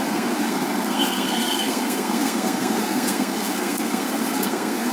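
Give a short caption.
A steady low mechanical hum with a few faint clicks as plastic basket wire is handled.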